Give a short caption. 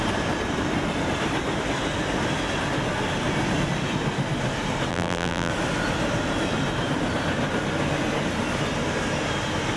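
A long freight train of coal cars passing at speed: a loud, steady rumble of steel wheels rolling on the rails.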